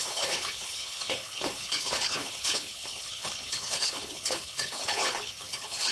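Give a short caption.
Green peas being stirred into hot oil and fried onion masala in a pressure cooker: a steady frying sizzle with many quick scrapes and clinks of the spoon against the pot.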